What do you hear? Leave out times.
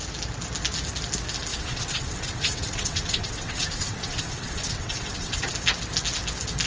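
Steady rain falling, with many separate drops and drips ticking sharply close by.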